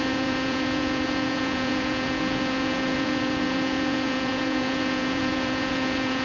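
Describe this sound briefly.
Electric motor and propeller of a TBS Caipirinha 2 flying wing running at steady cruise throttle, heard from the onboard camera: a steady, unchanging hum over a constant rush of air.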